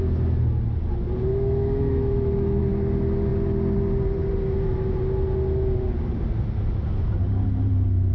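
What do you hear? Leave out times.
Side-by-side UTV engine running under varying throttle.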